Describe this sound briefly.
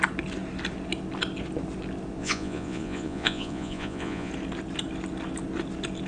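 Close-miked chewing of tender beef pepper steak with the mouth closed.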